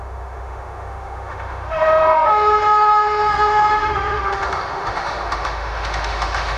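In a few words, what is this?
train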